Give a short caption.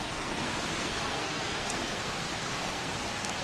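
Steady rush of a shallow forest stream running over small weirs, with a few faint ticks.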